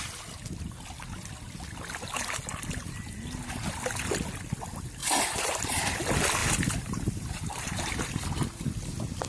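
Water splashing and sloshing as people wade through shallow water and plunge bamboo polo fish traps down into it, with a few sharper splashes about five and a half seconds in and again near the end.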